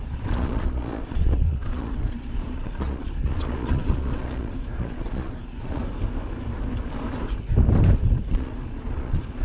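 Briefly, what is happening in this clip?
Mountain bike riding fast down a dirt trail: tyres rolling over dirt and roots, with the bike's frame and chain clattering at each bump, over a steady low rumble.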